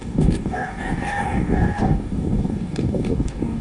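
A rooster crowing once, one long held call starting about a second in, over steady background noise.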